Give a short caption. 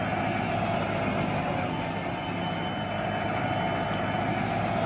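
Toy tracked excavator running.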